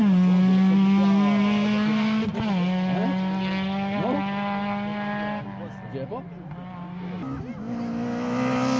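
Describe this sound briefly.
Rally car engine at full throttle along the stage, its pitch climbing through the gears.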